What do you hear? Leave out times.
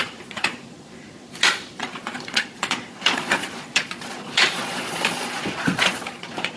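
Aluminium frame tubes of a Folbot Citibot folding kayak clattering and clicking against one another as they are pulled from the bag and laid down, with rustling of the fabric and bag.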